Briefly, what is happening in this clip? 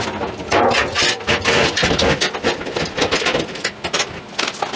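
Workshop handling sounds: a run of irregular knocks and clacks.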